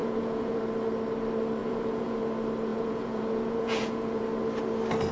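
Steady electrical mains hum with faint hiss, and a single brief click about four seconds in.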